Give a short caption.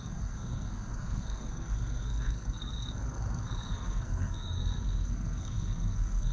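An insect chirping steadily.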